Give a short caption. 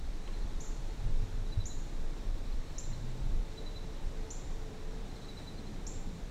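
Outdoor woodland ambience.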